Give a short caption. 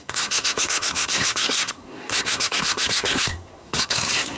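800-grit wet/dry sandpaper rubbed quickly back and forth by hand over an aluminum model train passenger car body, kept wet with soapy water, in runs of fast strokes broken by brief pauses.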